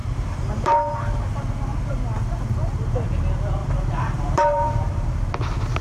Sound effects > Objects / House appliances
Bún Thùng Bia - Hit Beer Box
Hit beer box. Record use iPhone 7 Plus smart phone. 2025.11.23 16:09
beer, can, hit